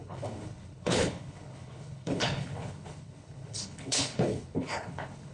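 Partly filled plastic water bottle flipped and landing on a wooden tabletop: several sharp thuds, the loudest about half a second in, with more knocks in quick succession near the end.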